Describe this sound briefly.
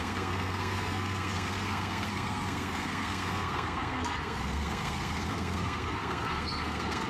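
Heavy diesel earthmoving machinery at work: a deep engine note that shifts up and down in pitch several times as the load changes, under a constant rough noise.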